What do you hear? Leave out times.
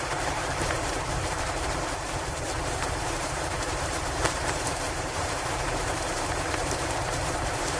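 Steady winter-storm ambience: an even rush of wind and blowing snow, with a few faint clicks.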